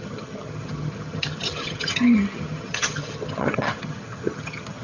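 Hands working through thick hair close to the microphone: scattered soft crackles and rustles, a few sharper ones about three to four seconds in, over a low steady room hum.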